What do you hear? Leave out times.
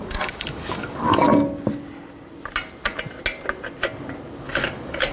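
Lug nuts being threaded by hand onto a car wheel's studs.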